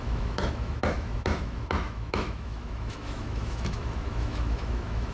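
Tanto knife blade being driven into a piece of wood: five sharp knocks about two a second, then a few faint taps.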